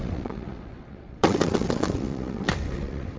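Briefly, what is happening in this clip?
Aerial firework shells bursting in a display.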